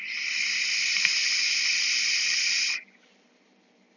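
A long draw on a box-mod vape: a steady, airy hiss of air pulled through the fired atomizer for about three seconds, with a single small pop about a second in, and then it stops abruptly.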